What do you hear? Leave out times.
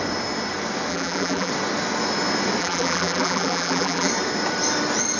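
Compressed-air spray gun hissing steadily as it sprays a finish onto polyurethane armour pieces.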